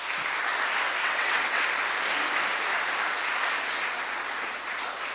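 Audience applauding: a steady spread of many hands clapping that fades away near the end.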